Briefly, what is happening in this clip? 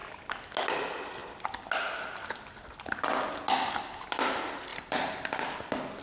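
Doberman gnawing and tearing at a whole raw turkey.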